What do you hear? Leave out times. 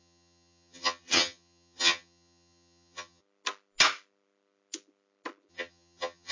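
Small metal magnetic balls snapping together as rows and layers are joined.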